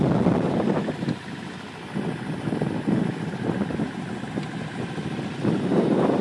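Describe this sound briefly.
A sailboat's inboard engine running under way, under a steady rush of wind.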